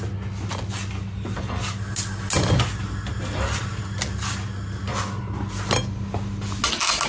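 Light clicks and taps of crunchy garlic bread slices being handled on a plate, a few scattered and a cluster near the end, over a steady low hum.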